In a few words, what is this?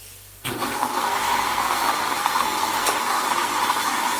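washing machine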